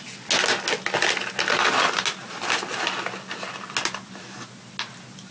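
Crinkling of a resealable snack pouch being handled and opened: a dense run of crackles for a couple of seconds, then a few single crackles.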